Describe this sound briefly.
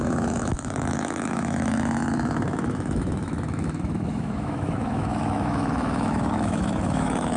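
Pickup truck engines revving hard as the trucks spin their tyres through a flooded mud field, with tyres churning through mud and water.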